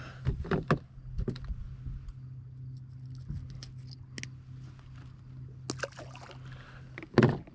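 Handling noise in a fishing kayak: scattered light clicks and knocks of gear against the hull, with one louder knock near the end, over a steady low hum.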